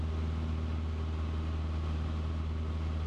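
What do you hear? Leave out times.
Cessna 150's four-cylinder Continental O-200 engine and propeller running steadily in flight, heard inside the small cabin.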